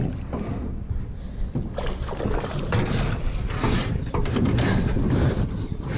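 Handling noise in a small aluminium boat: irregular knocks, scuffs and rubbing as a fish is brought in by hand after the reel has come off the rod, with an arm and sleeve brushing across the microphone.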